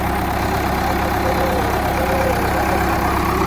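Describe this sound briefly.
Preet tractor's diesel engine running steadily at low revs.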